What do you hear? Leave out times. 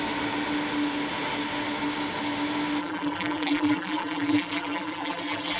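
Bombardier Dash 8 Q400's twin Pratt & Whitney PW150A turboprops with six-bladed propellers, run up to takeoff power for the takeoff roll and lift-off.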